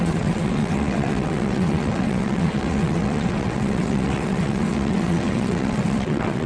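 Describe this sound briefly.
Steady low drone of a commercial kitchen's extractor hood fan.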